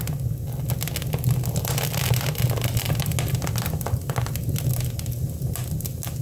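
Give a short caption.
Hinoki cypress wood burning in a fire, crackling with irregular sharp pops and snaps, which come thicker and more hissing for a couple of stretches.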